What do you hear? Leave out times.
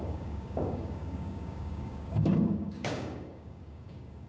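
A few soft thumps.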